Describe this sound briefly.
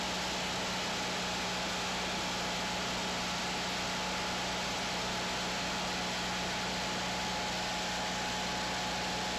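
Lincoln Ranger 8 welder/generator's Onan Performer 16 twin-cylinder gasoline engine running loud and steady.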